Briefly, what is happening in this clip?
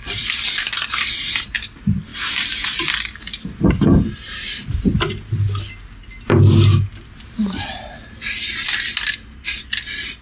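Aerosol spray-paint can hissing in repeated bursts, short and long, as the nozzle is pressed and released pass after pass to coat the piece in black paint.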